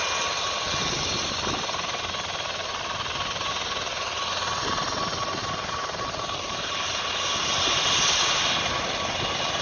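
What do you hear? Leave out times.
Mosquito XET single-seat helicopter hovering low.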